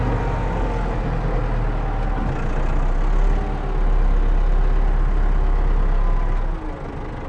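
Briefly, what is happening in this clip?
Tractor engine heard from inside the cab, running steadily.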